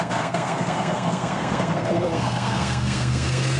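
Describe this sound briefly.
Street-racing cars run hard at full throttle past the roadside.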